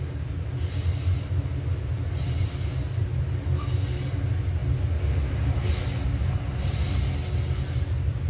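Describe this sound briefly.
Amtrak GE Dash 8-32BWH diesel locomotive running under way, heard from just behind it.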